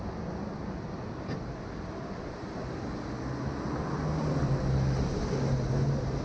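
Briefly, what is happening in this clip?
Road traffic noise: a steady rush of passing vehicles.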